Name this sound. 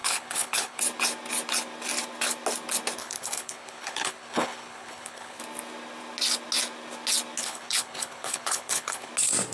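spoon stirring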